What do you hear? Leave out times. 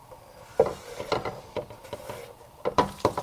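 A utensil stirring onion in a pan with a little oil, scraping along the pan with irregular knocks and clinks, some ringing briefly off the metal.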